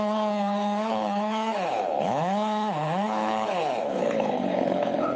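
Husqvarna 390 XP two-stroke chainsaw cutting into a tree trunk at full throttle. The engine note drops and climbs back about one and a half seconds in, then falls to a lower, rougher note near the end.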